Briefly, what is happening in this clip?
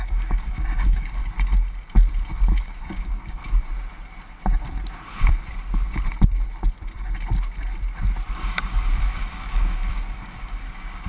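Wind buffeting a helmet-mounted camera's microphone as a downhill mountain bike rides fast over a rough, rocky trail. Irregular knocks and rattles from the bike and its suspension run throughout.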